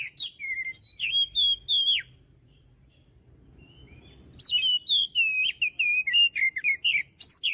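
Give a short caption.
Oriental magpie-robin (kacer) singing in loud bouts of rapid, varied whistled notes that slide up and down.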